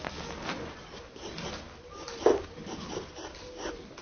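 Graphite pencil sketching on drawing paper: faint, quick scratchy strokes, with one brief louder sound about halfway through.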